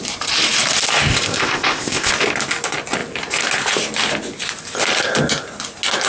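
Thin Bible pages being turned and handled: soft papery crinkling and rustling in repeated short bursts.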